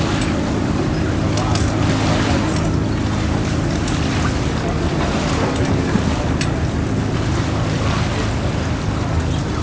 venezia palanca
venezia giudecca: palanca
Venice, Italy, 24 October 2010